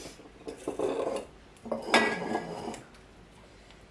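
Handling sounds at a kitchen counter: pomegranate seeds and fruit pieces are picked up and dropped into glass jars, with rustling and light clinks and knocks against the glass. It comes in two bouts, the second beginning about two seconds in with a sharper knock, and then grows quieter toward the end.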